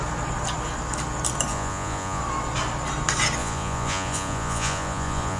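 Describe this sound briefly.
A metal spoon clicking and scraping against ceramic plates and a bowl now and then during eating, a handful of short sharp clicks over a faint steady hum.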